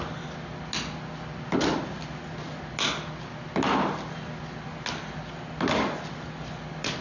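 A baseball fielded on short hops with a leather glove: eight impacts about a second apart, a fuller thud with a short ring alternating with a sharp click.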